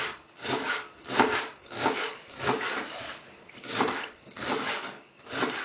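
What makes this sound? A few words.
knife chopping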